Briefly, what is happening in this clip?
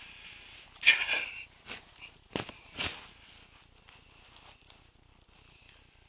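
Handling noise from a handheld camera being moved.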